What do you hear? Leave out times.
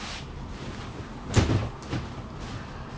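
Irregular knocks, taps and rustling handling sounds.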